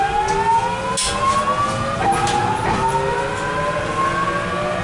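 GTO-thyristor VVVF inverter and traction motors of a JR East 209 series 3000-subseries motor car accelerating from a stop. Several whine tones climb steadily together, and the set of tones jumps to a new pattern a little over two seconds in and again near the end as the inverter changes pulse mode. A few sharp clicks sound over the whine.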